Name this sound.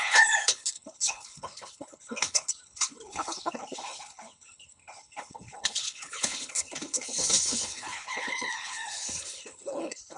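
rooster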